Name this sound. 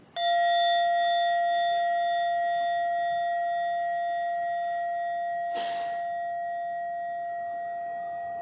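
bell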